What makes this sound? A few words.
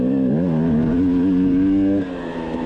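dirt bike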